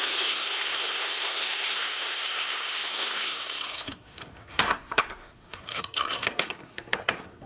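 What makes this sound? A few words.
cordless ratchet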